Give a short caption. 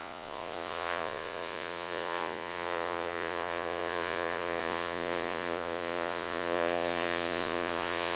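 Military helicopter flying overhead and coming in to land: a loud, steady rotor and turbine noise, with several abrupt changes in its sound.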